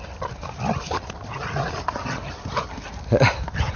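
Two pit bulls play-fighting: short dog vocalizations and scuffling in dry grass, with the loudest sound coming about three and a half seconds in.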